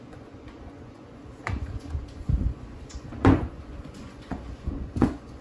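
Plastic knocks and clicks from a Ford F-150 steering wheel being handled and set down on a countertop: a few sharp clacks, the loudest about halfway through and another near the end, with duller bumps in between.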